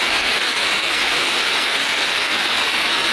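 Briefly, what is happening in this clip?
Handheld angle grinder grinding a steel shaft as it turns in a lathe: a loud, continuous high-pitched grinding hiss with a faint steady whine, unbroken throughout.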